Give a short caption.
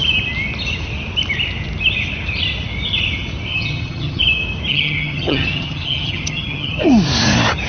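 A steady chorus of night insects chirping in a high, pulsing band, with several short falling-pitched grunts or exhalations from a man doing push-ups.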